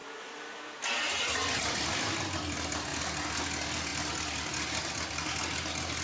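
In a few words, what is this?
car engine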